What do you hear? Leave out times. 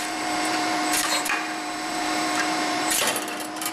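AIM AFM 3D12T CNC wire-bending machine running at slow speed.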